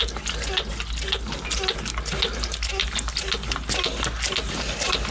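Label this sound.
dripping fuel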